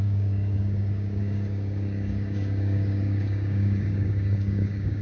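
HBM motor grader's diesel engine running at a steady pitch as the machine grades a dirt road.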